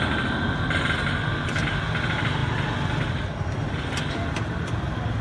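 Steady low rumble of street traffic, with a few faint clicks.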